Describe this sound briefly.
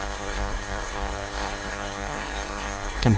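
Steady electrical mains hum, a constant low buzz with many even overtones.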